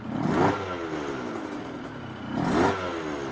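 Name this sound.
motorcycle engine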